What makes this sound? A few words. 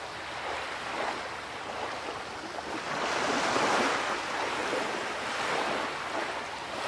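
waves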